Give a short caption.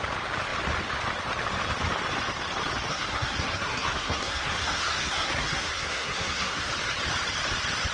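A vehicle's engine running, with steady road and wind noise.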